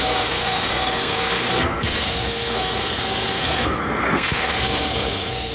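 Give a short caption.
Hot-water carpet extraction wand spraying and sucking across carpet.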